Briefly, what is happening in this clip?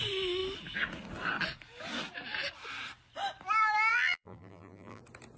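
Pet animal vocalising: scattered whines and noises.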